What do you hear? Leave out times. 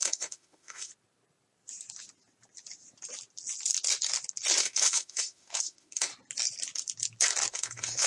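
Crinkling and rustling of clear plastic bags and a foil baseball-card pack wrapper being handled, in short irregular crackles.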